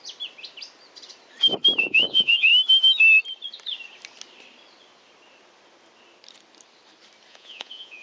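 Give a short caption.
A songbird singing.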